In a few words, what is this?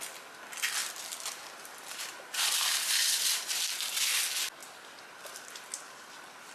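plastic wrap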